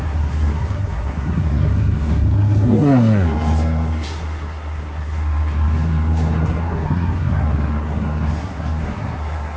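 A motor vehicle's engine running with a low, steady rumble, its note falling sharply a little past two and a half seconds in and settling again toward the end.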